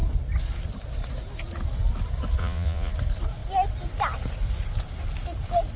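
Low rumble of wind on the microphone, with a few short, faint calls about four seconds in and again near the end.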